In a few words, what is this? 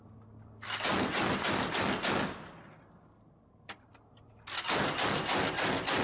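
chain gun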